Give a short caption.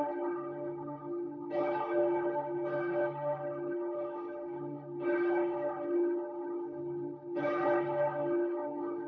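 A swinging bronze church bell of Bremen Cathedral ringing in full swing.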